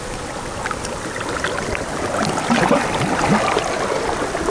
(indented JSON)
{
  "title": "Brett Avenue, Takapuna, Auckland, New Zealand - Quiet ocean water",
  "date": "2020-08-26 14:12:00",
  "description": "Directional microphone, on the edge of lava field and the sea",
  "latitude": "-36.78",
  "longitude": "174.78",
  "timezone": "Pacific/Auckland"
}